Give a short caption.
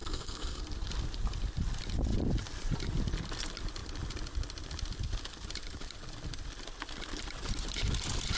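Mountain bike rolling down a grassy dirt trail, heard from a handlebar-mounted camera.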